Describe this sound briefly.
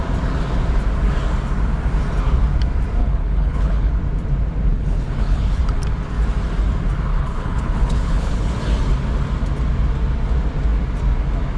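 Car cabin noise while driving: a steady low engine and road rumble, with a hiss that swells briefly a few times and scattered faint ticks.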